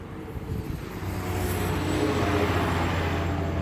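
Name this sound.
vehicle engine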